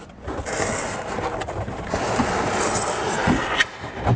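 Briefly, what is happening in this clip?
The minivan's cardboard-backed headliner board being worked down and out of the van by hand: irregular rubbing and scraping of the board against the roof and interior trim, with scattered clicks and knocks.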